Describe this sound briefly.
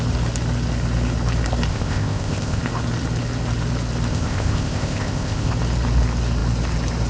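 Doenjang soup with bangpung greens boiling hard in a pan: steady bubbling with many small pops, over a low steady hum.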